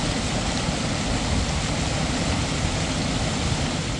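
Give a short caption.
Steady vehicle rumble with road and engine noise, even and unbroken, heaviest in the low range.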